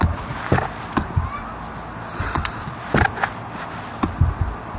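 Ten-pound hand dumbbells knocked in an uneven drumming rhythm against a flip phone and the carpeted floor. It is a string of short dull knocks, the loudest about three seconds in.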